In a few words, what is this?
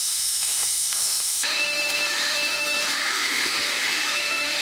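vacuum cleaner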